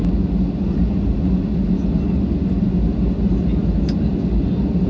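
Cabin noise of an Airbus A320 taxiing, heard inside the cabin by the wing: a steady low rumble from the engines at taxi power and the wheels rolling over the concrete.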